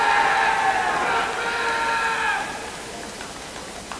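A long, held 'woo' cheer from someone in the audience. It bends down in pitch and dies away about two and a half seconds in, leaving quiet arena room noise.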